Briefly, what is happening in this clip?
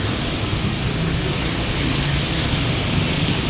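City street ambience: a steady low rumble of passing traffic and motorbikes.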